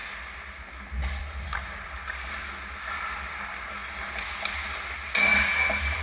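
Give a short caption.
Ice skates scraping and carving on rink ice over a steady low rumble, growing louder as skaters move in on the net.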